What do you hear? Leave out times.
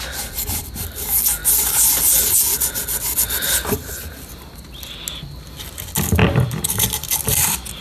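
Hand-sanding the metal back plate of a PA horn driver unit with a small piece of sandpaper: scratchy rubbing in runs of quick strokes, with short pauses between the runs.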